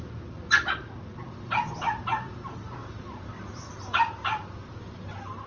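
A dog barking: short, sharp barks in small groups of two or three, over a steady low hum.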